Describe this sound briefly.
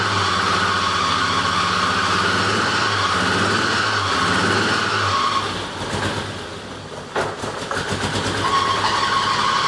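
Alfa Romeo 75 3.0 America's 3.0-litre V6 running unevenly after five years standing, with a steady high squeal from a slipping belt.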